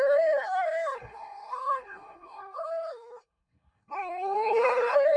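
Alaskan Malamute howling loudly on a "speak" command: a long wavering howl that breaks off about three seconds in, then a second rising howl near the end.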